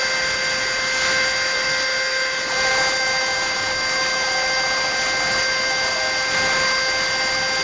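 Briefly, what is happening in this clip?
Plasma cutter cutting metal plate: a steady hiss of the arc and air with a constant high whine, running without a break.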